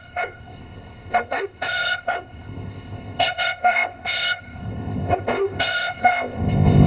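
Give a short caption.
Romanian CFR class 060-DA (LDE2100) Sulzer diesel-electric locomotive sounding its horn in a long rhythmic run of short toots.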